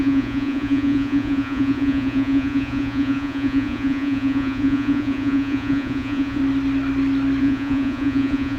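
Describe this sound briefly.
Box fan running: a steady low hum holding one constant tone, with a fainter deeper hum and a soft whir over it, unchanging throughout.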